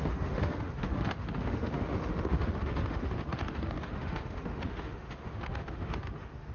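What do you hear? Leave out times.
Wind buffeting the microphone on a moving boat: a loud, uneven rush that swells and dips throughout.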